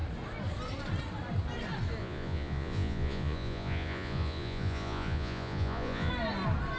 Zhongshan Rd., Toufen City - vendors peddling
vendors peddling, Traditional Markets area, traffic sound, Binaural recordings, Sony PCM D100+ Soundman OKM II
Miaoli County, Taiwan, 30 August, 10:24